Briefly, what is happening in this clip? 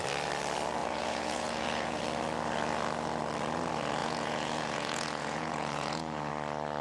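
Quad bike (ATV) engines running and revving, their pitch rising and falling continuously as the quads ride the sand.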